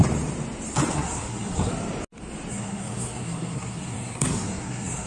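A football struck hard in a free kick, a sharp thud about a quarter second in, followed by lighter thuds about a second in, just before two seconds and again about four and a half seconds in, over a steady background hum. The sound cuts out for a moment just after two seconds.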